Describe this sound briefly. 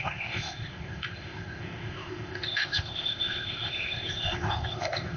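Metal hand tools clinking and knocking against the steel parts of a tractor's brake assembly.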